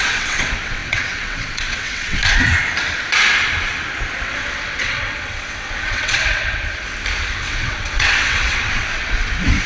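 Hockey skate blades carving and scraping the ice in repeated hissing bursts with the strides and stops, the loudest a little over two and three seconds in and again near eight seconds. A few sharp clicks come in between, over a low rumble.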